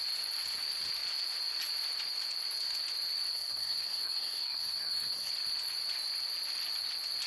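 Many Japanese wind chimes (furin) tinkling irregularly in the breeze, in scattered light clinks, over a steady high-pitched drone.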